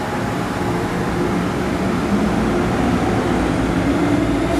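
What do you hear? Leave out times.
MTR Kwun Tong Line electric train pulling out of an underground station and accelerating.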